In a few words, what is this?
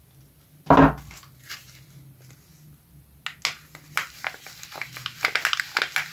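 soap wrapper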